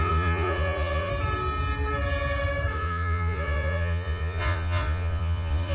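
Emergency-vehicle two-tone siren sounding, switching back and forth between a high and a low note about once a second, over a steady low engine rumble.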